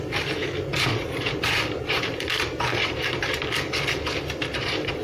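Crushed Doritos tortilla chips crackling and crunching as a chicken tender is pressed and turned in them by hand: a run of small, irregular crackles.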